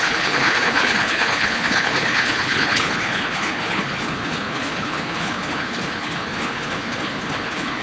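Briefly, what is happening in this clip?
Märklin H0 model trains running on the layout track: a steady metallic rattle of small wheels over the rails.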